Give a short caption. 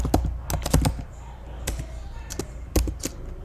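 Typing on a computer keyboard.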